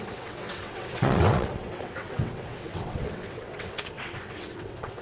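A single heavy thud about a second in, short and low, over a steady background.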